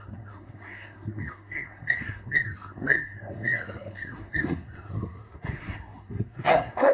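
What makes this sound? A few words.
dog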